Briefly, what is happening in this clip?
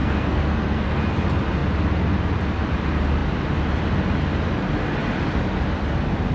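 Steady low engine rumble of heavy road-construction machinery and street traffic.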